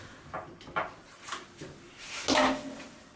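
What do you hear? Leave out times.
A few short knocks and clicks of a kitchen knife against a plastic cutting board.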